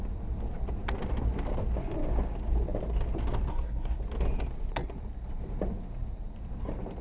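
Off-road vehicle working slowly over a rough trail: a steady low engine and drivetrain rumble with rattles, and two sharp knocks, about a second in and about four and a half seconds in.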